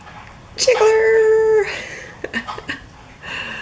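A woman's long, held 'ooh' at one steady pitch, lasting about a second, starting about a second in.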